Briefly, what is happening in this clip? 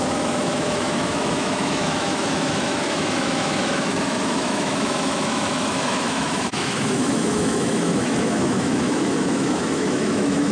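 Steady industrial machinery noise, engine-like and continuous.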